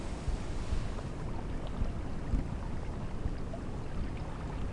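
Wind buffeting the microphone: an uneven low rumble with a light hiss above it.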